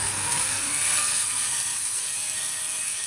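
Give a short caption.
Band saw running and cutting through a thick block of wood: a steady hiss.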